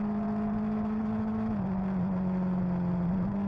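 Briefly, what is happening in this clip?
Suzuki GSX-R1000 inline-four engine pulling under load on a winding road. The revs climb and fall with several abrupt pitch steps at gear changes, ending in a long, slow drop in pitch.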